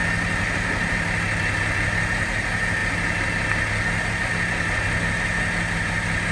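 Diesel shunting locomotive's engine running steadily at low revs, a low hum, as it moves slowly past.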